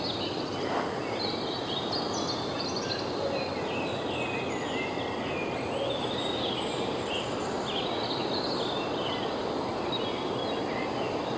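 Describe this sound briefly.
Several birds singing together: short chirps and phrases overlapping throughout, faint over a steady background hiss.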